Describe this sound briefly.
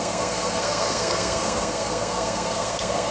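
Steady cooking noise from the hob: soup boiling in a pot and sweet potatoes frying in a pan.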